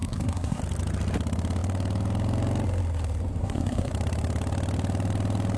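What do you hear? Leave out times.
Vintage Harley-Davidson V-twin engine accelerating under way.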